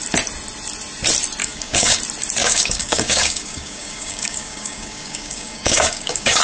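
Wet squelching and squishing of raw chicken pieces kneaded by hand in a thick curd-and-chilli marinade, in irregular bursts: quieter for a couple of seconds past the middle, then a busier run of squelches near the end.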